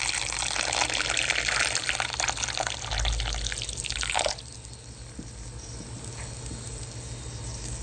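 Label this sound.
pouring water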